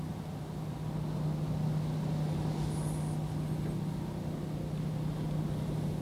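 Choppy surf breaking against a rock seawall in strong wind. A steady low hum runs underneath.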